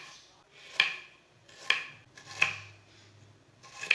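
Small kitchen knife slicing red onion thin on a wooden chopping board: a crisp cut and tap on the board about once a second, five in all.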